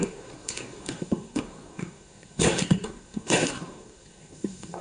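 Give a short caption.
Wire strippers scraping ceiling paint off a copper ground wire.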